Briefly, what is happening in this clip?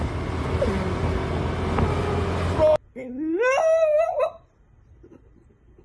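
Wind rushing over the microphone of a moving vehicle.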